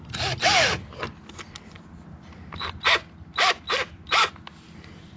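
A dog barking: two barks close together just after the start, then a run of four quick barks about three seconds in.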